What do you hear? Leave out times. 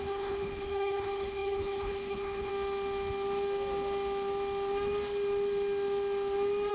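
Canister vacuum cleaner running steadily, a high motor whine over rushing air, as its hose nozzle is worked through a spaniel's coat.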